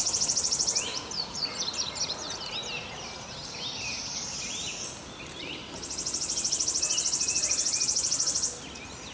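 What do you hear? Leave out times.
Outdoor ambience of birds and insects.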